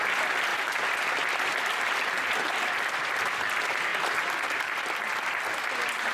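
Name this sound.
applause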